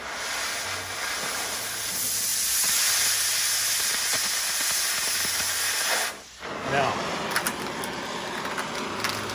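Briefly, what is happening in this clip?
Oxy-acetylene cutting torch hissing steadily as its flame and oxygen jet cut through steel plate, throwing sparks.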